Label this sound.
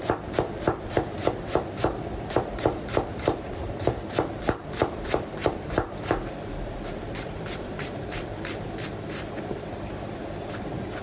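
knife chopping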